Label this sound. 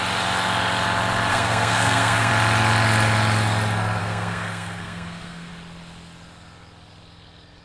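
light aircraft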